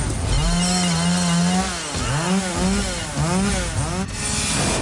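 Two-stroke chainsaw engine revving up and down over and over, its pitch rising and falling several times, held high for about a second near the start.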